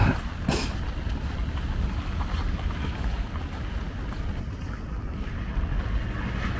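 Outdoor street ambience in light rain: a steady low rumble with a hiss over it. Two short, sharp knocks come close together in the first second, and the hiss grows a little louder near the end.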